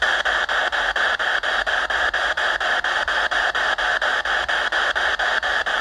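Spirit box (ghost-box radio) sweeping through radio frequencies: loud hissing static chopped into short steps about five times a second, with a brief dropout near the end.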